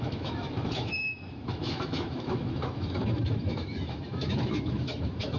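Small ride train running with its open carriages, heard from on board: a steady rumble with the wheels clattering over the track. A brief high tone comes about half a second in.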